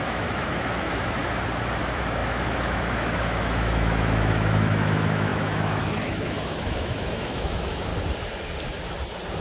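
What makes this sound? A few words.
creek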